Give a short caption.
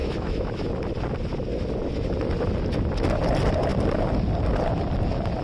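Hurricane-force wind and driving rain in a steady rushing roar.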